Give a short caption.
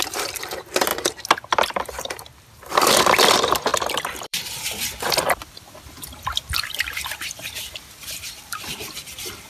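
Water splashing and sloshing as eggs are rinsed by hand in a plastic basin of water.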